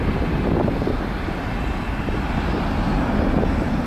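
Airbus A300 freighter's twin jet engines at climb power, a steady low rumble heard from behind as the plane climbs away after takeoff.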